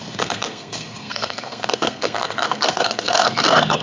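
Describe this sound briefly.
Plastic lid of a self-heating rice pot being pried loose and lifted off.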